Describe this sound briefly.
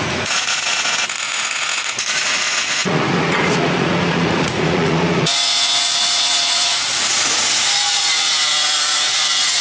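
Power tools working sheet metal: a loud motor whine whose pitch drops and rises as the tool cuts, between stretches of harsh grinding noise.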